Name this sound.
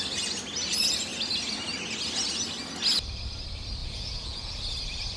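birds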